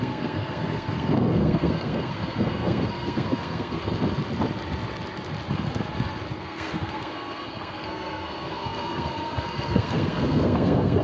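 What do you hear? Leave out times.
Sur-Ron X electric dirt bike riding on a wet path: a thin motor whine that slowly rises and falls in pitch with speed, over tyre hiss and wind buffeting the microphone, which surges louder several times.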